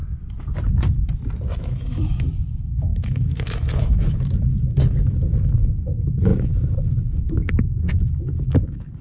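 Live swimming crabs' legs and claws clicking and scraping on a hard wet surface as they are handled, over a steady low rumble that stops sharply near the end.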